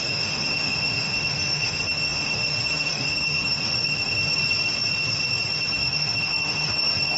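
Steady, high-pitched insect drone, one unchanging tone with overtones, over a low background rumble. The sound drops out for a moment near the end.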